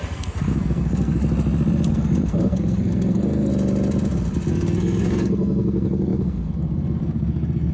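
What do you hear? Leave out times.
Dirt bike engine pulling hard from a launch, its pitch climbing and dropping back several times as it shifts up through the gears.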